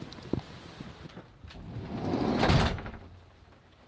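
A van door being pulled shut: a rising rush of movement that ends in one solid thud just under two and a half seconds in. Once it closes, the rain noise from outside is shut out and it goes much quieter.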